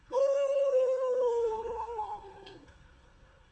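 A man's long, loud, high "woo!" whoop, held for about two and a half seconds with its pitch slowly sinking before it trails off.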